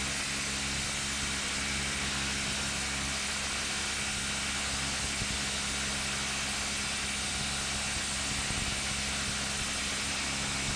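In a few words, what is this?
impact driver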